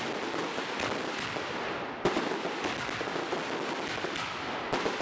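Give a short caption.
Fireworks display heard at close range.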